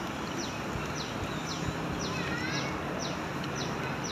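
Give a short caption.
Outdoor ambience.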